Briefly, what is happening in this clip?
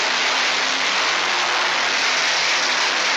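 Monster truck's supercharged V8 held at high revs while the truck spins donuts, loud and continuous.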